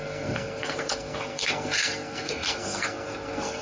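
A few light, irregular clicks and scratches, the loudest just before halfway, over a faint steady hum.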